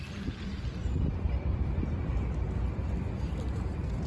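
A low, uneven outdoor rumble, with faint splashing from a pond fountain fading in the first moments.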